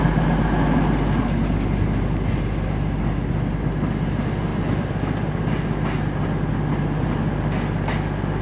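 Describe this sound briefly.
British Rail Class 319 electric multiple unit pulling out and passing close by.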